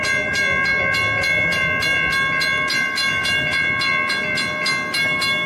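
Railroad grade-crossing warning bell ringing with about three strikes a second while the crossing gates rise and the lights flash. The strikes stop near the end and the bell's tone rings on briefly, as the crossing clears.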